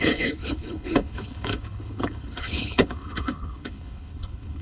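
Inside a van: a steady low engine hum, with scattered clicks and handling rustles and a short hiss about three seconds in.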